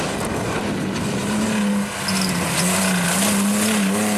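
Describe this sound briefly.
BMW E36 saloon's engine revving hard, its pitch climbing and dropping with throttle and gear changes, with tyre squeal as the car slides.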